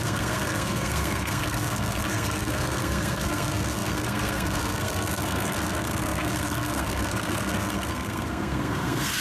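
Minced-meat tomato sauce simmering in a frying pan, small bubbles popping over a steady low hum. Near the end a brief sweeping whoosh rises and falls away.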